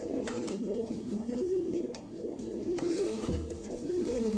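Domestic Turkish tumbler pigeons (oyun kuşu) cooing: a low rolling coo repeated over and over, in a small concrete loft.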